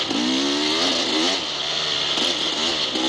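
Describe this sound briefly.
Dirt bike engine under way on a trail, revving up and easing off over and over as the rider works through the gears.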